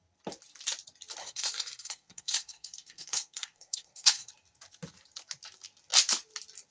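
Foil trading-card pack wrappers crinkling and tearing as they are slit open with a utility knife: a run of irregular crackles and sharp ticks starting about half a second in.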